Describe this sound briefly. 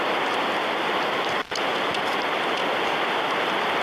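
Rushing water of a shallow river rapid around the canoe, a steady hiss of fast water over rocks.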